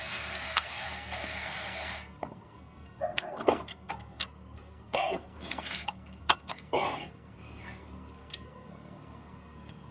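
A steady hiss for about two and a half seconds, then scattered light metal clicks and knocks as clutch weights and their pins are fitted by hand into a snowmobile's primary clutch.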